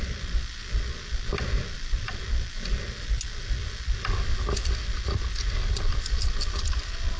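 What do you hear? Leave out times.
Low, gusting rumble on a GoPro's microphone.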